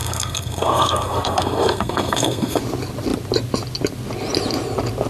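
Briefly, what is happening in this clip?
A man chewing food close to a clip-on microphone, faint, with scattered small clicks from chopsticks on a plastic food tray.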